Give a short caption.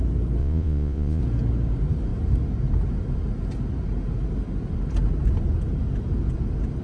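A car driving along a city street: a steady low rumble of engine and road noise.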